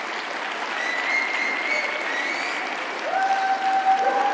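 Audience applauding in an indoor arena, with a few long, held calls from the crowd rising over the clapping in the second half.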